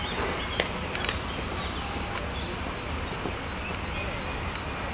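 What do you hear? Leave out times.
Outdoor background hum with a bird chirping in a regular series of short high notes.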